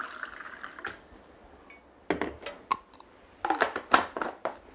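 Water poured from a vacuum flask into a glass, with a string of sharp clinks and knocks as the flask and glass are handled and set down on a table.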